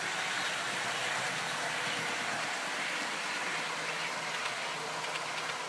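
OO gauge model freight train of box vans running away along the track: a steady rumble of wheels on rail with a low motor hum, a little quieter near the end.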